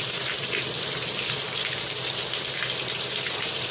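Steady patter of rain falling on a wet surface and standing water, with faint scattered drop ticks.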